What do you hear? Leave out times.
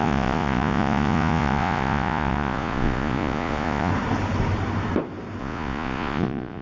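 Aerial fireworks shells bursting.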